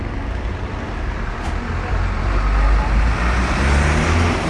Cra., Medellín, Antioquia, Colombia - Entrada portería 2
Descripción
Sonido tónico: Gente hablando y pasando por los torniquetes
Señal sonora: Carros pasando
Micrófono dinámico (Celular)
Altura 1.70 cm
Duración 3:18
Grabado por Luis Miguel Henao y Daniel Zuluaga